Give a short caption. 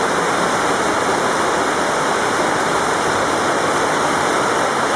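Heavy tropical downpour: a dense, steady hiss of rain falling on a road and grass, unbroken and even throughout.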